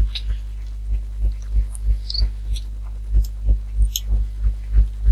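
Computer mouse clicking, faint and repeated about three times a second with a few short gaps, each click a soft low thump with a light tick on top.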